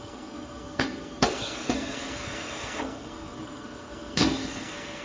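Counter-rotating spindle slide of a Phillips gun drilling machine traversing out and back in. Sharp knocks come as it starts and stops, the loudest about a second in and again near the end, with a steady running noise of the traverse for about a second and a half between them.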